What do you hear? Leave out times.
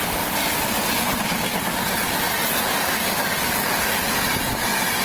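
Horn blasts from WAP7 electric locomotives.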